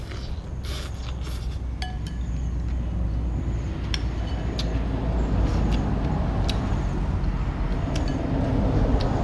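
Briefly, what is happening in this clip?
A motor vehicle driving past.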